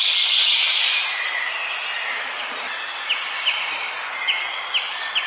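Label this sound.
frying pan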